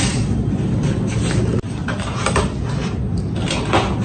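Cardboard shipping box opened by hand. There is a sharp click at the start, then scattered crinkles and taps as the flaps are pulled open, over a steady low background hum.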